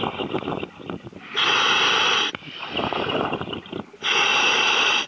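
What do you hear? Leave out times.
A diver breathing through a demand regulator, heard over the dive communications line.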